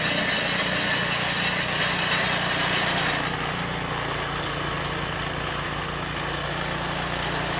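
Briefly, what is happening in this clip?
REDVERG RD-SB60/950BS-E two-stage snowblower's American-made Briggs & Stratton engine running steadily while the machine clears snow.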